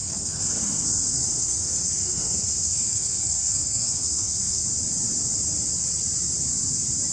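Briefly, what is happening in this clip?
A steady, high-pitched chorus of insects buzzing without a break in tropical forest, with faint short calls now and then underneath.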